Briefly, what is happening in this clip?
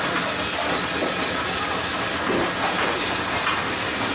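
Charcoal chicken rotisserie: a steady sizzling hiss over the coals under a running mechanical rattle from the turning spits.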